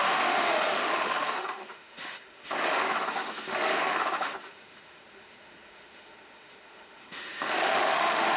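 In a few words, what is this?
paint sprayer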